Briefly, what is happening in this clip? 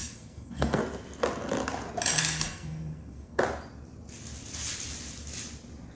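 Rustling, crinkling and clunks of things being handled close to a phone's microphone on a tabletop, in a string of separate bursts.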